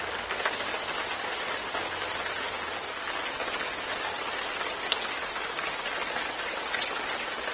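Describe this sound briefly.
Steady rain: an even hiss with scattered drop patter.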